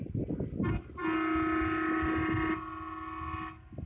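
A vehicle horn held in one steady blast of about two and a half seconds, loud at first and then dropping in loudness for its last second. Low noise from passing traffic comes before it.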